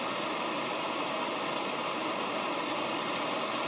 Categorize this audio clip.
Sound effects > Other mechanisms, engines, machines